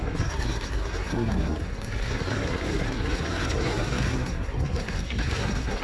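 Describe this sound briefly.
Mountain bike riding fast down a dirt singletrack: a steady wind rumble on the microphone, with tyre noise and a running clatter of knocks and rattles from the bike over rough ground.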